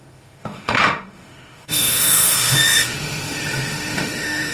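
A sharp wooden knock about a second in. Then a workshop machine's motor starts suddenly and runs with a steady hum, with a loud hiss for its first second or so.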